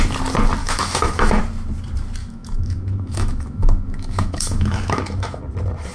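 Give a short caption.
Shrink wrap being torn off a sealed hockey card box and crinkled, with the cardboard box being opened and handled. Irregular sharp clicks and rustles.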